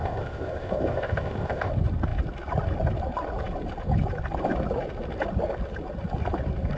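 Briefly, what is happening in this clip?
Sea water washing and splashing in the shallows, with wind on the microphone.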